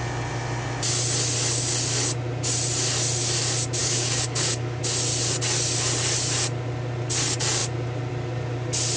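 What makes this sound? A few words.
airbrush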